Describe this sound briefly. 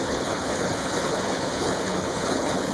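Steady loud rushing roar of an industrial sugarcane ethanol mill, with a constant mid-pitched hum running through it and no breaks or impacts.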